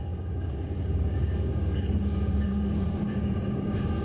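CSX freight train with diesel locomotives rumbling across a steel truss railroad bridge, the rumble growing louder about a second in.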